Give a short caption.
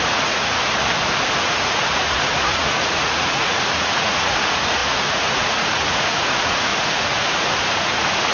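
Buckingham Fountain's jets and cascades spraying and falling into its basin: a steady, unbroken rush of splashing water.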